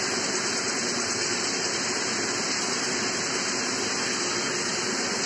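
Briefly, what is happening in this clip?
Groundnut pod-separator machine running steadily, a constant mechanical noise with a faint steady hum, as groundnut plants are fed through its chain-and-sprocket stripping mechanism.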